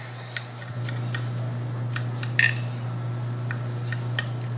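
A metal knife cutting a baked egg dish inside a glass baking dish, giving scattered light clicks and taps as the blade meets the glass. A steady low hum runs underneath and grows slightly louder about a second in.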